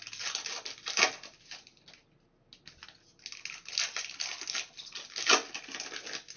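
Foil wrapper of a Panini Mosaic basketball card pack being crinkled and torn open by hand, in two spells of crackling with a short pause about one and a half seconds in.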